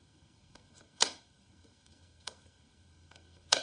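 Two sharp clicks about two and a half seconds apart, with a fainter tap between them: letter tiles being picked up and set down on a metal baking tray.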